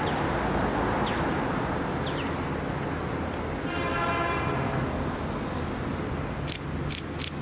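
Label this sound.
train horn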